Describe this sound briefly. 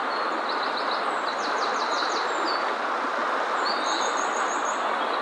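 A fast-flowing river rushing steadily over its bed.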